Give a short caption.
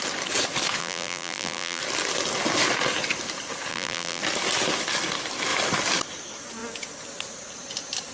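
Dry leaves and undergrowth crackling and a backpack being handled as a person sits down on the forest floor, over insects buzzing and chirping.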